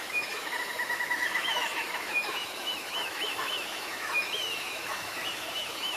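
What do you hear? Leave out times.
Birds calling: short chirps, sweeping whistles and trills over a steady outdoor hiss.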